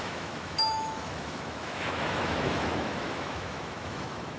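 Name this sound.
ocean waves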